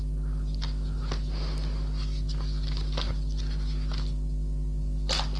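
Pages of a paper LEGO instruction booklet being flicked and turned by hand: a string of short, sharp rustles, the strongest near the end. A steady low hum runs underneath.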